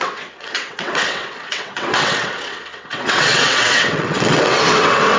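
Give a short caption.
Honda-clone single-cylinder minibike engine being started.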